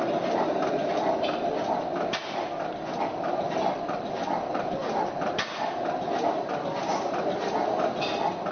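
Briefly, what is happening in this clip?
Fielding & Platt horizontal stationary oil engine running.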